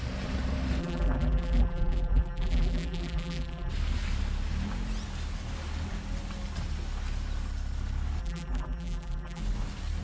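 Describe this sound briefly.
Chevrolet Prisma's 1.4-litre four-cylinder engine running as the car drives slowly over a wet, rutted dirt track, its note rising and falling with the throttle over a low rumble from the tyres.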